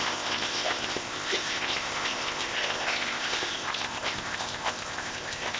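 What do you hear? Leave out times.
Green-onion bulgogi with glass noodles sizzling and bubbling in its broth in a shallow pan over a gas burner.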